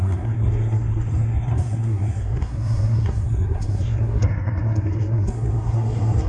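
Kawasaki SXR 800 stand-up jet ski's two-stroke twin engine running hard at a steady pitch under racing throttle, mixed with the rush of water and spray around the hull, and a few sharp ticks.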